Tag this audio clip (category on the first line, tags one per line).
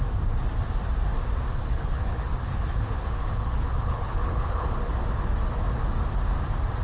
Soundscapes > Nature
phenological-recording
meadow
field-recording
alice-holt-forest
nature
raspberry-pi
soundscape
natural-soundscape